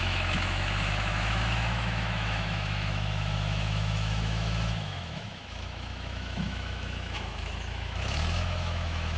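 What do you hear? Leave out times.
Farm tractor engine working under load as its front loader pushes over brush and small trees.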